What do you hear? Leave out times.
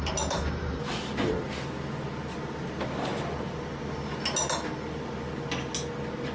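A few sharp metallic clinks of tools and steel parts handled at a small benchtop metal lathe while a chuck adapter is being removed.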